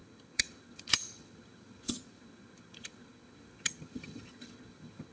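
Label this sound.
padlock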